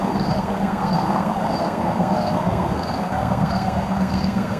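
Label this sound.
cricket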